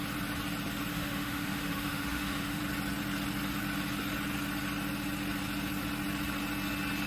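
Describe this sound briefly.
Small DC motor driving a pair of flywheels and a larger DC motor run as a generator at about 3,500 rpm: a steady mechanical hum with a fine high whine, edging slightly up in pitch as the speed keeps climbing.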